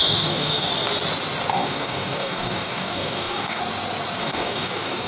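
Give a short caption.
Brinjal pieces and green peas frying in oil in a kadai: a steady sizzle, with a few sharp pops now and then.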